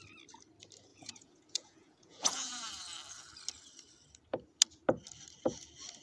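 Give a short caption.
Baitcasting reel.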